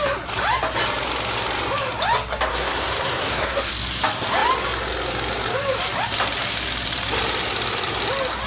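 Short bursts of air tools whirring up and falling away, about one every second or two, over a steady hum and general background noise, as the crew tears down the Top Fuel engine.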